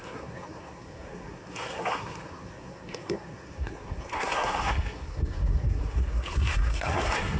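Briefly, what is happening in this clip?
Shallow lake water sloshing and splashing around a person's legs as he wades out from a gravel shore.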